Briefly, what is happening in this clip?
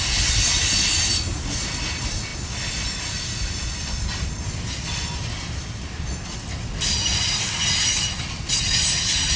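Freight cars (covered hoppers and tank cars) rolling past on a curve, steel wheels squealing in high, steady tones over a low rumble of wheels on rail.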